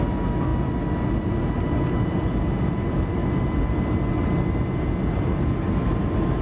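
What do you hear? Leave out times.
Cabin noise of an Airbus A320 on its landing approach: the steady drone of the jet engines and airflow, with a steady engine whine that drifts slightly up and down in pitch.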